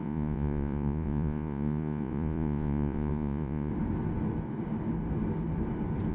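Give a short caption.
Steady low rumble inside a jet airliner's cabin while it taxis after landing, its jet engines at idle.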